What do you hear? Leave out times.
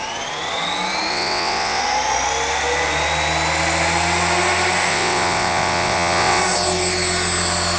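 Electric 450-size RC helicopter (Curtis Youngblood Rave 450) spooling up.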